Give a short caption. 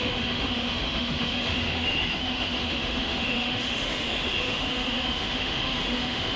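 Freight train of autorack cars rolling past at steady speed: a continuous rumble of wheels on rail, with a steady high whine above it.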